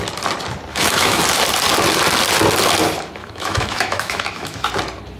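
Clear plastic zip-top bag crinkling as a hand rummages among the small food colouring bottles inside, with a few light clicks of bottles knocking together. The rustling is loudest from just under a second in to about three seconds in, then dies down.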